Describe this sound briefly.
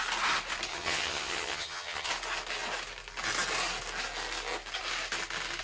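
Latex twisting balloons rubbing against each other and against the hands as they are twisted and locked together, a loud continuous crinkling with many small crackles.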